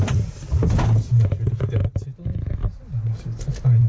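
Indistinct, low-pitched male speech in short broken bits, with a few scattered clicks.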